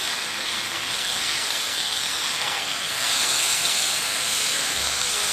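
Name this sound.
sizzling steak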